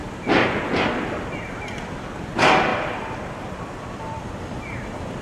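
Sapporo streetcar moving on snowy street track, with three short, loud bursts of hiss about half a second, one second and two and a half seconds in.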